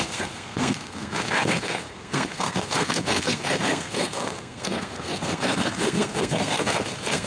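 A dry desert shrub being cut out at its base with a hand tool: quick, irregular rasping scrapes mixed with the crackle of dry, woody twigs, busiest in the middle.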